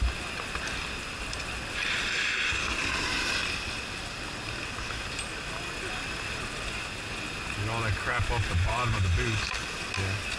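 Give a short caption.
Skis, ski boots and bindings knocking and clicking on packed snow as skiers step into their bindings.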